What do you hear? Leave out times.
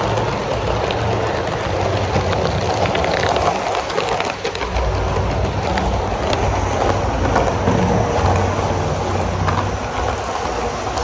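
HO-scale model train running past on its track: a steady motor hum with many small clicks of the wheels over the rails.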